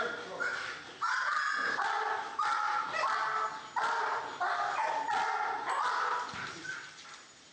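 A dog giving a run of high-pitched whines and yips, one after another, each cry starting abruptly; they die away near the end.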